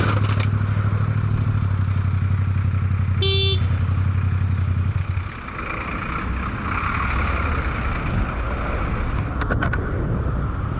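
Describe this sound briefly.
Motorcycle engine running at a steady cruise with wind rush, heard from the rider's helmet camera.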